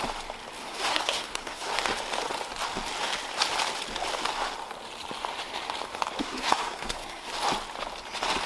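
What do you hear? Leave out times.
Footsteps crunching and rustling through dry fallen leaves and twigs on a forest floor, an irregular run of crackling steps.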